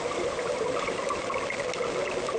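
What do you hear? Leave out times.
Underwater ambience picked up through a camera's housing while snorkelling: a steady watery rushing with scattered small clicks.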